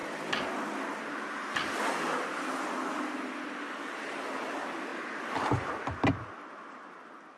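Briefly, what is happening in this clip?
Hard knocks and thumps against a car.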